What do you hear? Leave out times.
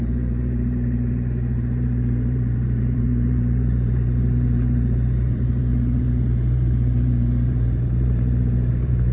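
Engine of a 1994 Blue Bird TC2000 bus idling steadily with a low, even hum.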